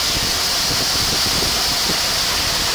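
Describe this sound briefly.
Steam-hauled passenger train behind 60163 Tornado, a Peppercorn A1 Pacific, running at speed, heard from an open carriage window: a loud, steady rush of air and running noise.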